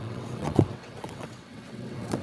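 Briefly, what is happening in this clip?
Hand wet sanding of a plastic emergency light-bar lens: a wet abrasive pad scrubbing soapy plastic, with scattered small clicks.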